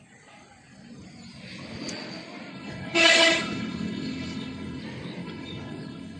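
A single short horn blast about three seconds in, the loudest sound, over a low rumbling noise that builds from about one and a half seconds in and carries on.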